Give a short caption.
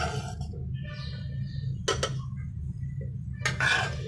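Metal spatula scraping and clinking against a frying pan and a plate as egg-and-vegetable fry is lifted out and laid down.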